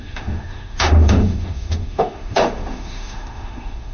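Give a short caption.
Ford F-350 hood being popped open.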